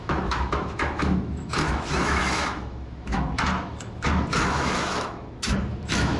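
Cordless impact tool hammering in a series of short bursts, the longest about a second long, as it backs out the body bolts holding a 1971 Chevy K5 Blazer's bedside and inner fender.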